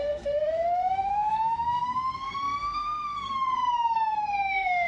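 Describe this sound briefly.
Ambulance siren sounding a slow wail.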